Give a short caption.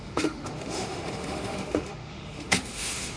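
Sewing machine stitching a tape onto heavy uniform fabric.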